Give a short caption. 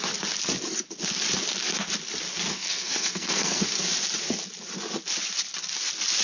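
Cardboard box and plastic bubble wrap being handled and pulled apart: irregular crinkling and rustling with many short, sharp crackles.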